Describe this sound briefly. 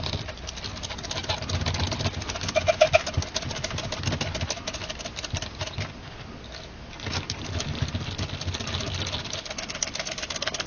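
Small clicks, taps and scrapes of hard plastic parts being handled and screwed together: an RC crawler's plastic roof rack assembled by hand with small screws. Scattered light clicks throughout.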